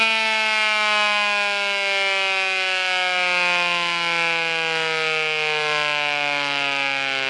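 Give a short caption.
Federal Signal Thunderbolt 1000B siren's chopper sounding without its horn.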